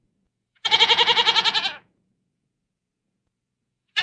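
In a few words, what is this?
goat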